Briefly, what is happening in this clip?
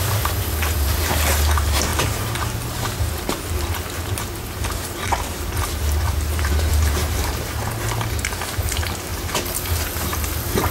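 Newborn Manchester terrier puppies suckling: faint, scattered wet smacking and small clicks from the nursing litter, with an intermittent low rumble that comes and goes in separate spells.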